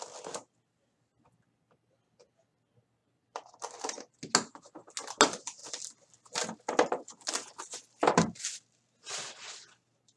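Plastic shrink wrap being crinkled and torn off a box of trading cards: a brief rustle at the start, then a long run of irregular crackling and tearing from about three and a half seconds in.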